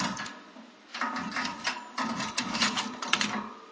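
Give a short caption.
Budgie moving and pecking about the newspaper-lined floor of its wire cage.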